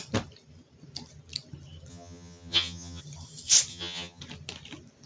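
Small handling noises: a few sharp clicks and plastic crinkles. The loudest is a short crackle about three and a half seconds in as a plastic bottle's screw cap is twisted open. A faint low hum lies underneath.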